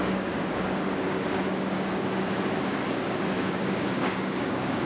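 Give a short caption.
R62A subway train running out of an underground station: a steady loud rumble and clatter of the cars on the rails, with a constant low hum under it.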